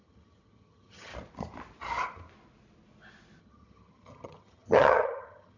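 Pit bull barking several times with pauses between, the loudest bark about four and a half seconds in.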